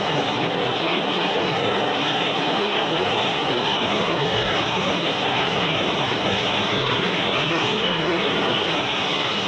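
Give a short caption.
Boeing 737-800's CFM56-7B turbofan engines running steadily at idle: an even, loud rush with a faint high whine.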